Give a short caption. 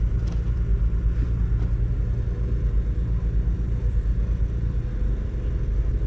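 Wind rumbling on the microphone, a steady low buffeting that wavers in loudness.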